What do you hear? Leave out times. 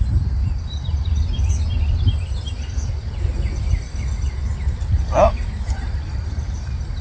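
Gusting wind rumbling on the microphone.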